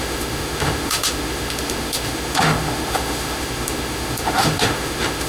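A few faint, scattered clicks and taps, the loudest about two and a half seconds in, as an ASUS TUF RTX 4070 Ti graphics card is worked down into the motherboard's PCIe slot and the case's expansion bracket.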